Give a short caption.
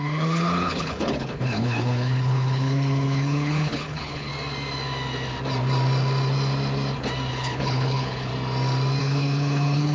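Mazda RX-7 FD with a 20B three-rotor twin-turbo rotary engine accelerating hard, heard from inside the cockpit: the engine pitch climbs in each gear and drops sharply at each of several upshifts.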